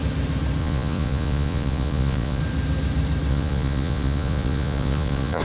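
Amtrak P42DC diesel locomotive idling at a distance, a steady low rumble. A single sharp click about five and a half seconds in.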